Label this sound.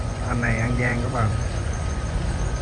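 boat engine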